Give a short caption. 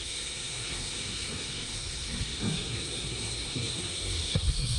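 Steam locomotive 65894, an LNER J27 0-6-0, hissing steam steadily over a low rumble.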